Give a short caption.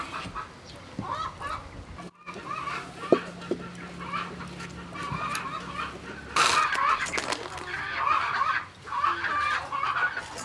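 Poultry clucking and calling repeatedly.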